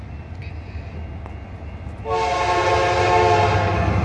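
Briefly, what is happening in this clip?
CN freight locomotive horn blowing a chord of several tones, very loud and close, in the grade-crossing pattern: two long blasts, a short one.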